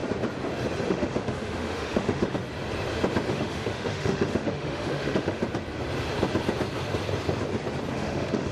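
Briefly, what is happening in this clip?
Freight train of steel coal hopper cars rolling past close by: a steady rumble of wheels on rail, with clusters of clacks repeating as each car's wheelsets cross the rail joints.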